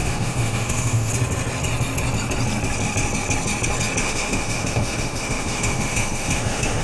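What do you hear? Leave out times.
Oil-lubricated 1000-grit Grinderman sharpening stone, soaked in ceresin, being stroked back and forth along a hard REX 121 steel knife blade on a guided sharpening system.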